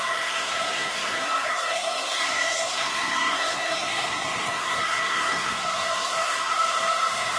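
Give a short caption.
Donaris swing blade sawmill running, its circular blade sawing through a pine log with a steady whine over a hiss.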